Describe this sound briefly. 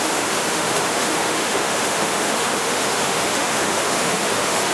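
Heavy rain falling steadily, an even hiss with no thunder or separate gusts standing out.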